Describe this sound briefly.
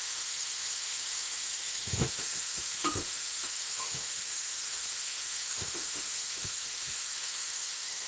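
Chicken pieces sizzling steadily in a hot double-sided fry pan as they are basted with soy-based sauce.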